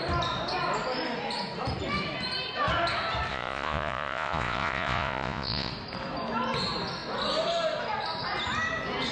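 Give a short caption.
Basketball bouncing on a hardwood gym floor during play, mixed with shouting and talk from coaches and spectators, echoing in a large hall.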